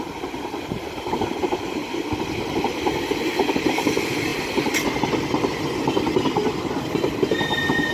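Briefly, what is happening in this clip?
Vintage Manx Electric Railway electric tram and trailer car running past on street-level track, wheels clicking over the rail joints. The sound builds as it approaches and fades as it runs away.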